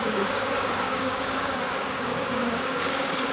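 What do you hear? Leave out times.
Steady buzzing of a swarm of honeybees flying loose around an open hive box.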